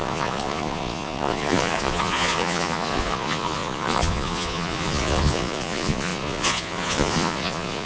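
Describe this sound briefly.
Water splashing and sloshing in shallow backwater as people wade and stir it up to drive fish toward a staked net, with wind on the microphone.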